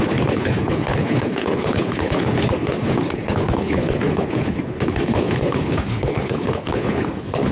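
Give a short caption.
Aerial fireworks in a dense barrage: many shells bursting close together, giving a rapid, unbroken run of crackles and bangs.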